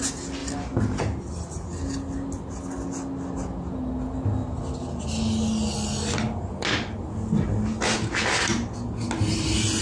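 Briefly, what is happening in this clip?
A knife cutting and scraping through blue polystyrene foam board, in scratchy strokes. Sharp knocks of tools being handled come between them.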